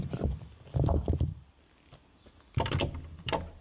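Irregular knocks and thumps, some in quick clusters. They are busy in the first second and a half, stop briefly, then come again sharply near the end.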